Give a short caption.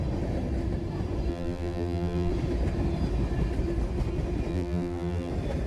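Freight train cars (tank cars, covered hoppers and boxcars) rolling past at speed: a steady rumble of wheels on rail with clickety-clack over the joints and thin faint high tones from the wheels.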